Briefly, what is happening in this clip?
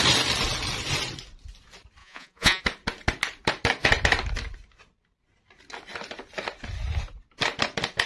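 Clear plastic wrap crinkling and small hard plastic toy furniture pieces clicking and tapping as they are handled, in bursts of crackle and quick runs of clicks with short pauses between.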